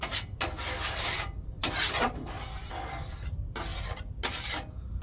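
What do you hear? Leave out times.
Metal scraper scraping over the wet steel top of a 17-inch Blackstone griddle in quick repeated strokes, cleaning residue off the surface before it is re-seasoned.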